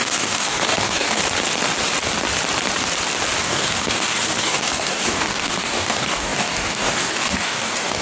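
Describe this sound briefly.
Steady rain pattering on the tarp overhead: a dense, even hiss of many small drop impacts.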